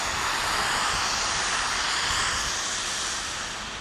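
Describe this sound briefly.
Road traffic: car tyres hissing on a wet, slushy road.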